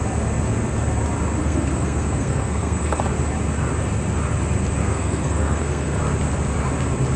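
Steady background noise of a large indoor arena: a low hum and hiss with a thin, steady high-pitched whine, and one faint click about three seconds in.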